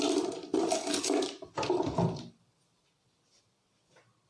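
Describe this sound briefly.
Hands massaging the head and shoulders.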